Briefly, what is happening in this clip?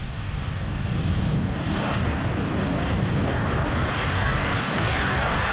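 Boeing 737 jet airliner's engines passing.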